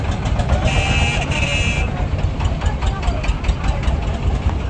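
A heavy goods vehicle's diesel engine running with a quick, even knocking beat. A high horn sounds twice in quick succession about a second in.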